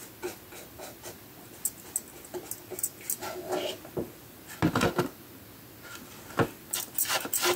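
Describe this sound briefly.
Paintbrush working acrylic paint onto a plastic coffee container: a fast, uneven run of faint soft ticks and scratches.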